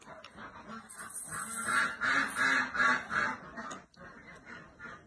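Domestic ducks quacking: a quick run of about five loud calls in the middle. Slurping and chewing of food is heard around them.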